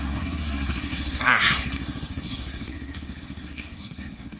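A motorcycle engine running nearby with a rapid low pulsing that slowly fades. About one and a half seconds in, a short loud call cuts across it.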